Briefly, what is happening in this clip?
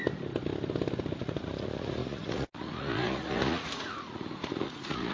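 Trials motorcycle engines running at low revs, blipped in short bursts of rising and falling revs.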